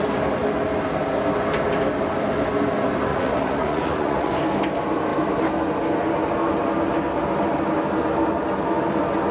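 A loud, steady mechanical drone holding several fixed pitches, with a few light knocks as a wooden stick scrapes solid cooking fat out of a plastic jerrycan.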